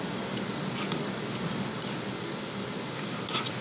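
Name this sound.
knitting needles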